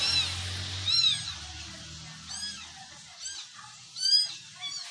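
Kitten mewing again and again in short, high-pitched mews that come faster toward the end, over a low hum that fades out about halfway through.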